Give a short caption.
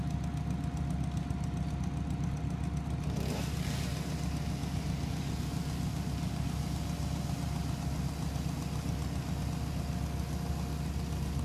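An engine running at a steady idle, a low even hum with a faint steady whine above it.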